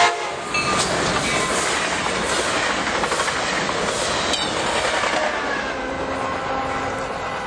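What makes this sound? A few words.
train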